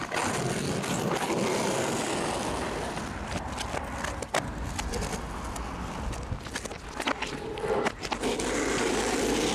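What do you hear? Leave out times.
Skateboard wheels rolling on rough asphalt, a steady grinding hiss.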